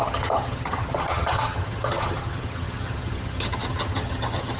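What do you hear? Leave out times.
Pencil shading on paper: a dry scratching of rapid back-and-forth strokes, with brief pauses, over a steady low electrical hum.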